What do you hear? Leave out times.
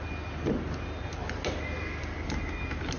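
Hand pop-rivet gun worked against a metal door's edge: a string of separate clicks and knocks from the squeezed handles and the metal.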